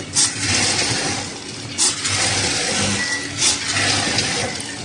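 Automatic popcorn packaging machine running in its cycle: a sharp stroke about every second and a half, four times, over a steady rustling hiss.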